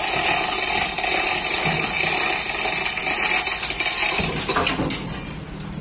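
Loud, steady metallic mechanical rattle from tool work on a steel boat drive frame. It eases off for about two seconds near the end, then starts again.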